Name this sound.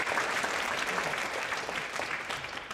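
applause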